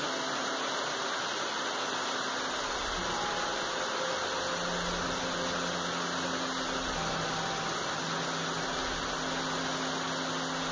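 Steady rain falling on tree foliage: a constant, even hiss with no breaks. Faint held low tones sound underneath.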